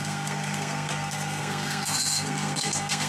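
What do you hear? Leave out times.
Plastic screen bezel of a Samsung NP535U3C laptop being pried and peeled away from the display: light plastic scraping and creaking.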